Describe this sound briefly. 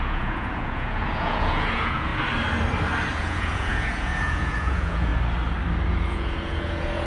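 Street traffic.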